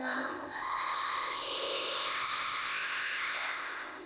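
A crowd of children shouting and cheering together, swelling to its loudest in the middle and dying away near the end.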